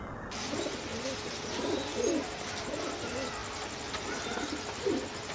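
A pigeon cooing in a string of low phrases, about five, the loudest about one and a half seconds in, with faint high chirps of small birds behind.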